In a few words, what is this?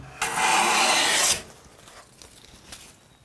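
hand plane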